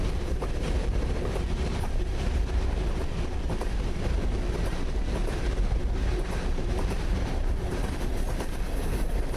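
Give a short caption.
Freight train of refrigerated boxcars rolling past at close range: a steady clatter of steel wheels over the rails.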